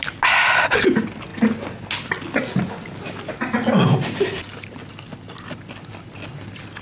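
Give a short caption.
Crisp fried chicken being bitten and chewed close to microphones: scattered crunches and mouth sounds.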